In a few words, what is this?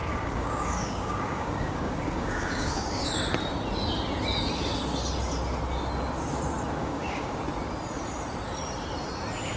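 birds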